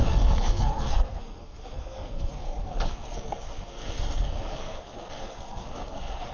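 Electric trail bike's motor whining steadily while riding. The whine drops in pitch about a second in and then wavers, over a low rumble of wind and tyre noise that eases off at the same moment.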